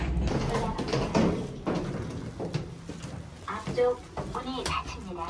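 Low, indistinct voices with some handling noise, and a single sharp knock about one and a half seconds in.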